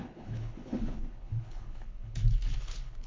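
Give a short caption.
Hockey card packs being torn open and the cards handled: irregular bursts of wrapper tearing and crinkling and cards rustling, over a low steady hum.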